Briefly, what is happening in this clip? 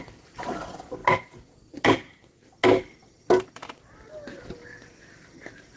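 Chopping.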